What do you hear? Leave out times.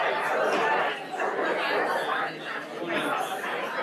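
Audience chatter: many people talking at once in a large hall, a continuous murmur with no single voice standing out.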